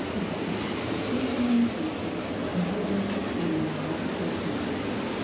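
Steady rushing and sloshing of water around a round river-rapids raft as it floats along the ride channel.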